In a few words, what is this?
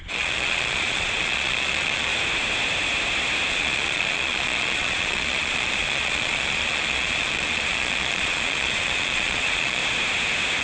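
waterfall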